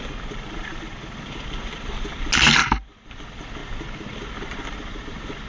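Yamaha YZ250X two-stroke dirt bike engine running at low revs while picking its way over rocky singletrack, heard from a helmet-mounted camera. About halfway through, a loud rushing noise lasts about half a second.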